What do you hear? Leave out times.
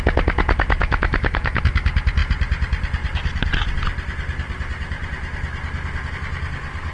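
Royal Enfield Classic 500's single-cylinder engine through its stock exhaust silencer.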